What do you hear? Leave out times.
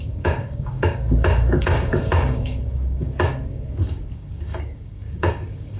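Gram-flour batter being mixed by hand in a cut-glass dish.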